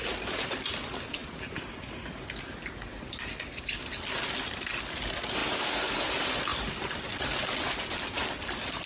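Plastic cooking bags crinkling and rustling as hands pick through a seafood boil, with scattered sharp clicks and cracks from crab-leg shells and a longer rustle about five and a half seconds in.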